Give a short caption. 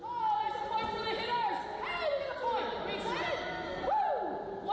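Several young players' voices talking and laughing over one another, echoing in a large hall, with a few thuds of a volleyball being played.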